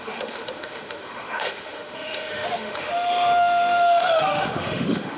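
One sharp crack of a pitched baseball arriving at the plate, about one and a half seconds in, followed by a long drawn-out shout from a spectator that holds one pitch and falls away at the end, over a steady ballpark murmur.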